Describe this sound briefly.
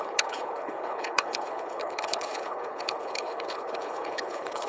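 Gloved hands working rubber fuel hoses and spring clamps onto a small inline fuel filter: scattered clicks, scrapes and light metal jingles.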